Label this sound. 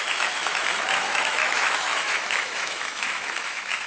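applause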